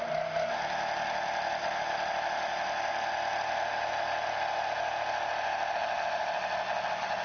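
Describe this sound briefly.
Bosch cordless jigsaw cutting through plywood.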